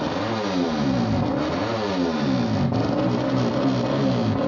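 Tuned four-stroke bebek (underbone) race motorcycle engine being revved up and down over and over, each rev climbing and dropping back within about a second. Loud.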